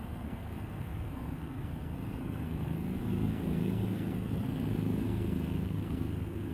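Low engine rumble of a passing motor vehicle, swelling about three seconds in and easing off near the end.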